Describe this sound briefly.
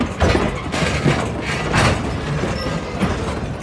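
Passenger coaches of a steam-hauled train rolling slowly past, wheels clicking and knocking over the rail joints.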